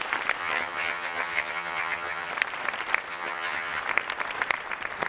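Audience applauding: a dense, steady clatter of many people clapping.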